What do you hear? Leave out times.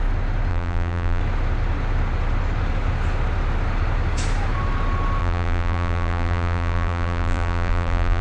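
Mack sander truck's diesel engine running steadily: a constant low drone with an even wash of noise over it, and a few faint clicks.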